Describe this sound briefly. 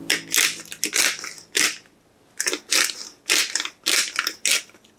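A pepper mill grinding black pepper.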